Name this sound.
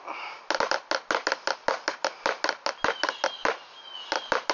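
drum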